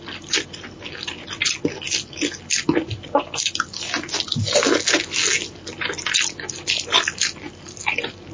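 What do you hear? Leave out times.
Close-up eating sounds of a seafood boil: biting and chewing in bursts of crisp clicks, with quieter pauses between mouthfuls.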